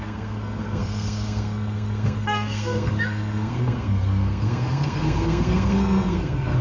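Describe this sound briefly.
McNeilus rear-loader garbage truck's diesel engine idling.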